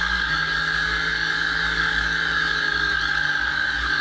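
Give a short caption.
Sport motorcycle engine heard from the rider's seat. It pulls through a corner at a steady pitch.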